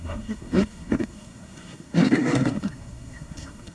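Handling noises under a truck: a gloved hand knocks and rubs against the winch driveshaft, with a couple of light knocks and then a louder scraping rustle about two seconds in, and a sharp click near the end.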